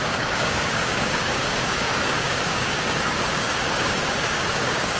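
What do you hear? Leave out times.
A mountain creek rushing steadily over mossy boulders and small cascades.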